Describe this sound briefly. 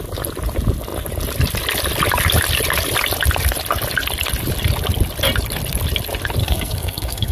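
Flour-coated boneless fish sizzling and crackling in hot oil in a clay pot.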